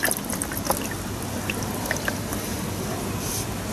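Water trickling and dripping at a low level, with a few small scattered ticks.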